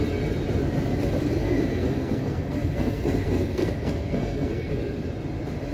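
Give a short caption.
Empty coal hopper cars of a freight train rolling past at track speed: a steady loud rumble and rattle of steel wheels on the rails.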